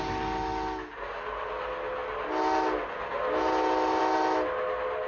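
Train whistle sounding a chord of several notes at once in three blasts: a long one, a short one, then another long one, over steady running noise. The sound cuts off abruptly at the end.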